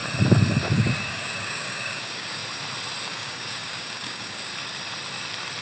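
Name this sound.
rain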